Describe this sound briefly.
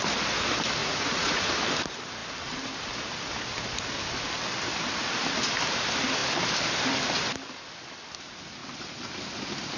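Heavy rain falling steadily, with the sharp ticks of single drops hitting close by. The sound changes abruptly a few times.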